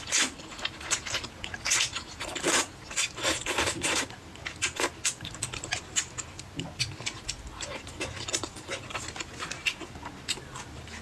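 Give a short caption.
Close-up eating sounds: noodles slurped from chopsticks and wet chewing. They come in irregular short bursts.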